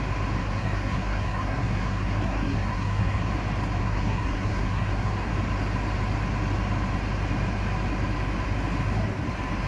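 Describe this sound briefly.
Heavy truck's diesel engine idling steadily.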